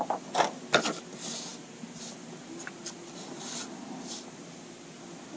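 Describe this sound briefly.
Vellum and scrap paper being handled and tapped as gold embossing powder is shaken off.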